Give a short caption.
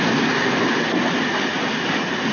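TER passenger train rolling past on the curved tracks below: a steady rumble of wheels on rail with rapid clicks of the wheels over the rail joints.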